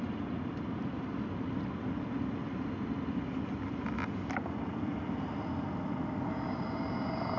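Low, steady drone of a small cabin cruiser's motor running at cruising pace. A short high chirp sounds about halfway through.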